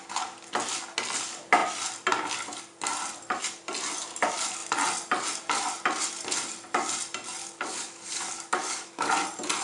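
Wooden spatula stirring and scraping cashews, dals and dried chillies around a non-stick frying pan, in regular strokes about twice a second. A faint steady hum runs underneath.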